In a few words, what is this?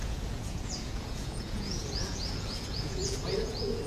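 bird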